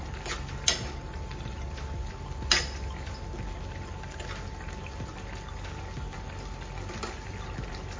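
Thick pineapple-and-coconut curry bubbling in a kadai while a wooden spatula stirs it. The spatula knocks against the pan a few times, loudest about two and a half seconds in.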